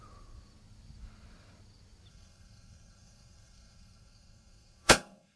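A single .22-250 rifle shot near the end: one sharp, loud crack that stops abruptly. A fainter, longer burst of sound follows about half a second later.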